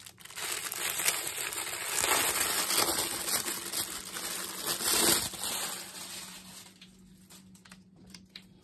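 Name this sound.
plastic packaging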